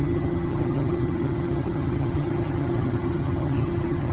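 Steady, even drone of the jet engines and rushing airflow heard inside the cabin of a Southwest Airlines Boeing 737-800 in flight, a low hum of several held tones under a wide hiss.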